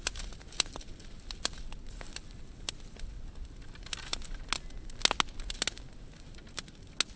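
Dry branches and twigs snapping and crackling as they are dragged and tossed onto a brush pile, in quick irregular sharp snaps.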